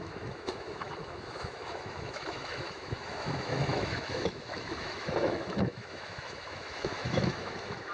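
Wind buffeting the microphone over sea water washing, with two sharp knocks near the middle.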